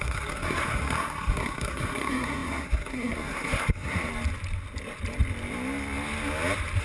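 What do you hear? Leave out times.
A motor running steadily.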